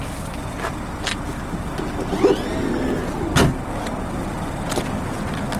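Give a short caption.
Rear liftgate of a 2013 Ford Escape closing: a short rising whine.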